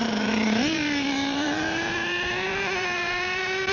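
HPI Savage XL's K5.9 two-stroke nitro engine running loudly as the truck drives. It is rich on the factory needle settings. The pitch sits low briefly, rises about a second in and keeps climbing slowly, then drops suddenly near the end, which sounds like the automatic transmission shifting up.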